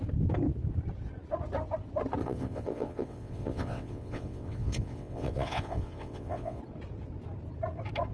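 Chickens clucking in short, repeated calls, with a few sharp metal clicks from a wrench on the clutch pressure-plate bolts.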